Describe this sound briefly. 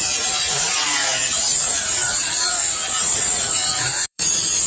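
Electric angle grinder running against the steel blade of a knife, grinding it with a steady high whine and a wavering grinding pitch.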